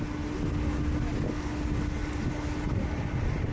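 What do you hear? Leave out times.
Wind buffeting the microphone as a low, uneven rumble.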